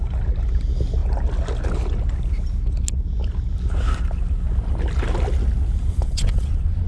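Steady low rumble of wind on the microphone, with rustling handling noise from the rod and reel coming and going, and two sharp clicks, about two and a half and six seconds in.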